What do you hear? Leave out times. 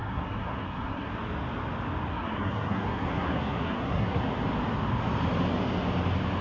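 Vehicle noise outdoors.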